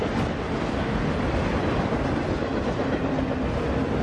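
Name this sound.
freight train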